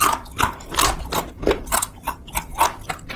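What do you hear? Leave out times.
Close-up crunching and chewing of crisp potato chips and thin fried sweet potato sticks: runs of rapid crackling crunches with short pauses between mouthfuls.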